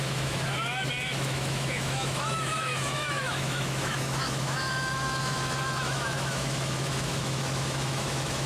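Steady drone of a small single-engine propeller plane in flight, heard from inside the cabin, with an unbroken low hum.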